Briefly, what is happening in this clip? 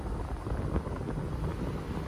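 A car driving along a paved road, heard from the vehicle: steady low engine and tyre noise.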